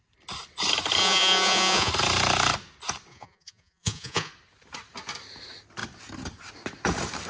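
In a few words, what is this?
impact driver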